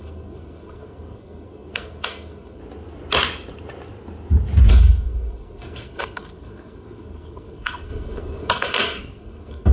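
Hard plastic parts of a child bike seat being handled and fitted together: scattered clicks and knocks, with a louder thump about four and a half seconds in and another knock near the end.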